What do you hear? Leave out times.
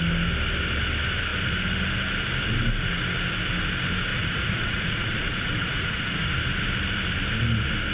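Audi Quattro A2 Group B rally car at speed on track: its turbocharged five-cylinder engine rising and falling in pitch through repeated gear changes and lifts, under a loud, steady rush of wind noise.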